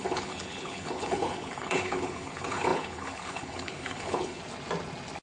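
Beef kosha bubbling in a metal pan in its own released juices, without added water, while a wooden spatula stirs it. A few short sharp knocks and pops stand out at uneven intervals.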